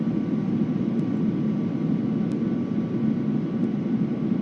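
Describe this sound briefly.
Steady cabin noise of a jet airliner on its descent: an even, loud rush of air and engine hum, with faint steady whining tones from the engines.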